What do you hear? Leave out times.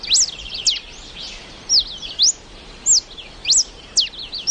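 Ringed warbling finch (Microspingus torquatus) singing.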